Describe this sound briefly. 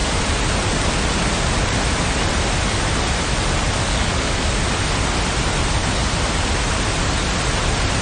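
Steady rain, an even, unbroken hiss with much of its weight low down. No single drops or thunder claps stand out.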